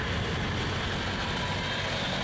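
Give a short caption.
Street traffic: jeepneys' diesel engines running and passing by on the road.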